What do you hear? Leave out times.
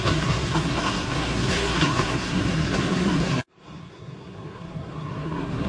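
Steady mechanical drone, like an engine or motor running.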